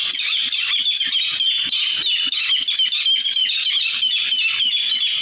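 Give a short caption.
Barred rail calling.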